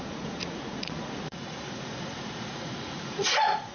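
A person's single short, sharp sneeze-like burst about three and a half seconds in, over steady room hiss, with a couple of faint clicks earlier.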